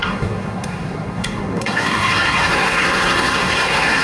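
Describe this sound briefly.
A few light clicks.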